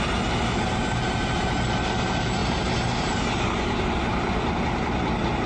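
Heavy diesel truck engine running steadily at idle, an even low hum with a faint steady whine above it.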